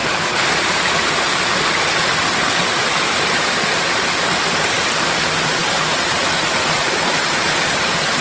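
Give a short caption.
Small rocky brook running over stones and low cascades: a steady rush and splash of water.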